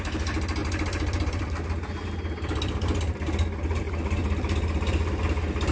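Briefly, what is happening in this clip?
Powertrac Euro 50 tractor's three-cylinder diesel engine running steadily as the tractor drives slowly up, with a rapid even diesel clatter that grows a little louder as it nears.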